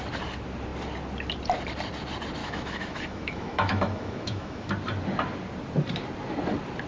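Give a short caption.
Cable-damascus steel blade being scrubbed by hand with a small abrasive pad in a bucket of liquid: soft rubbing with scattered drips and small clicks.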